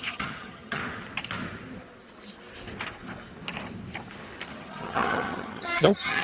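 Basketball bouncing a few times on a hardwood gym floor as the shooter dribbles at the free-throw line. Near the end, voices and crowd noise rise as the free throw misses.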